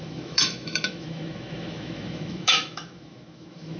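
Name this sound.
spoon and pot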